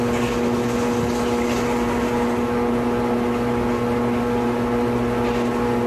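A faint, steady electrical hum with a low pitch and one overtone, over quiet room tone.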